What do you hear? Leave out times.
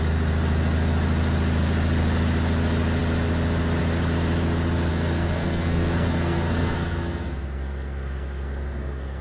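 Truck engine running steadily on the highway.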